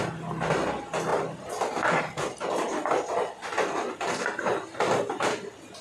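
Plastic measuring cup scooping thick rice-flour batter from a plastic bowl and pouring it into a silicone mould: a run of small irregular clicks, knocks and scrapes of plastic on plastic.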